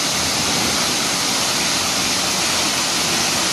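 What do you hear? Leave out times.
Waterfall about 10–15 m high plunging into a shallow rocky pool: a steady, dense rush of falling water.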